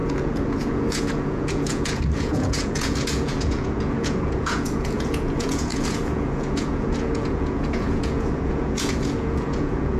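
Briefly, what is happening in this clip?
A steady mechanical hum with many light, irregular clicks and taps scattered over it.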